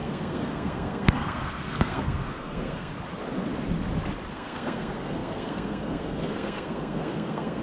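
Wind buffeting the microphone over sea waves washing against the concrete tetrapods of a breakwater. Two short sharp knocks sound about one and a half seconds in.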